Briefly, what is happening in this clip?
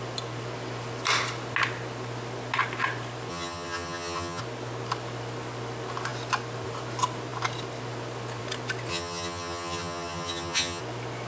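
Hard plastic parts of a snap-fit 1:200 Flight Miniatures airliner model clicking and tapping as they are handled and pressed together, scattered sharp clicks throughout, over a steady low hum.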